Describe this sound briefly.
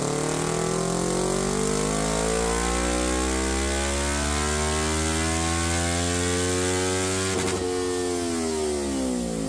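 2024 Kawasaki Ninja 500's parallel-twin engine, through an M4 exhaust, making a dyno pull.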